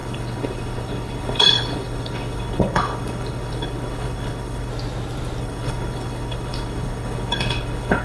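Eating sounds: a few sharp clicks and taps of metal cutlery against a ceramic bowl, the loudest about one and a half seconds in, with soft wet mouth sounds between them.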